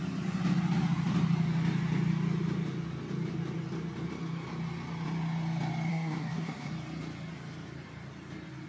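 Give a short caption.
Motor vehicles passing on a road.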